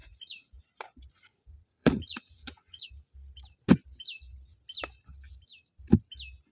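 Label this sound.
hoe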